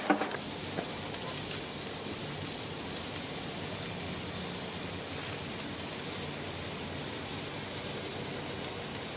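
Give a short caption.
Pork chops sizzling steadily on a stainless-steel grill grate over hot charcoal.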